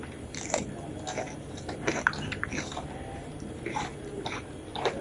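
Eating sounds of a person chewing and biting a meal of fried fish, rice and fresh cucumber. Scattered small clicks and crunches come from the chewing.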